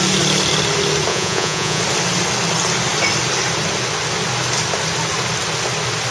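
Heavy rain pouring down steadily onto the umbrella canopy and the wet street, with the low hum of motorbike traffic underneath.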